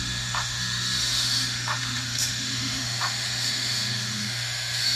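Corded electric hair clippers buzzing steadily as they cut through hair, with a few faint clicks along the way.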